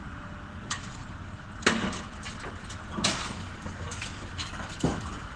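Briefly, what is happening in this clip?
High-reach demolition excavator breaking concrete at the top of an office building: irregular cracks and thuds of concrete breaking and debris falling, about ten in all.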